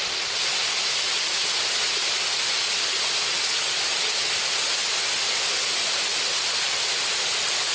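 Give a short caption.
Waterfall pouring into a rock pool.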